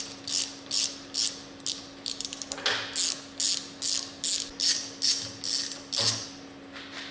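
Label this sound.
ratchet driver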